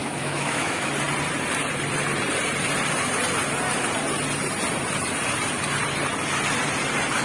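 A courtyard fountain splashing steadily into a shallow pool, with water running over the pool's edges. Two sharp clicks come near the end.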